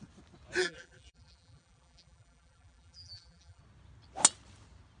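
A single sharp crack of a driver's clubhead striking a teed golf ball, near the end. A few faint bird chirps come shortly before it.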